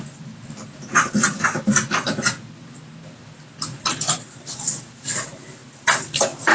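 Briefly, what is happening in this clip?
Irregular short rubbing and tapping sounds from hands scrubbing and lathering a wet dachshund's coat, with a shampoo bottle being handled.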